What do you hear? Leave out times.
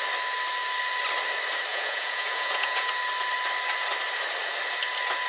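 Metalworking sounds at a milling machine while a piston is being set up on its rotary table: a faint steady whine throughout, with scattered clicks and knocks of tools and clamps.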